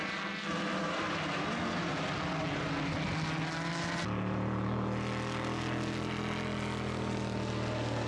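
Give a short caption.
Nissan Skyline GT-R R32 Group A race car's twin-turbo straight-six running at high revs on track, its note shifting with gear changes.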